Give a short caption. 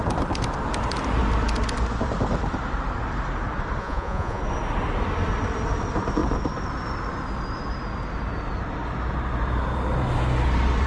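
Electric tram passing close by on street track: a low rumble builds to a peak, with a few sharp clicks from the wheels on the rails.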